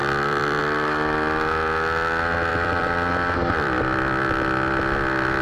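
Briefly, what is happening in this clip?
Honda Dream 100cc motorcycle's small single-cylinder four-stroke engine running under way.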